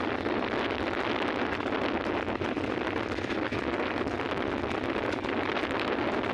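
Steady wind rushing over the microphone of a camera carried on a moving vehicle, mixed with road and vehicle running noise.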